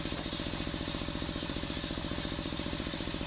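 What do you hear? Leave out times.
Engine-driven sawmill circular saw running steadily while its large blade rips coconut-wood planks, a constant engine hum under the hiss of the blade.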